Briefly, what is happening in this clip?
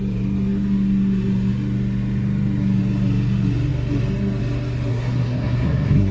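Gasoline walk-behind lawn mower engine running steadily, growing louder as the mower is pushed closer.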